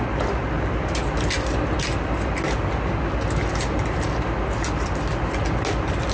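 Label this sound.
food packaging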